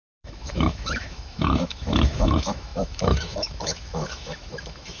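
Nursing sow grunting in a steady series of short grunts, about two a second, while her two-week-old piglets suckle.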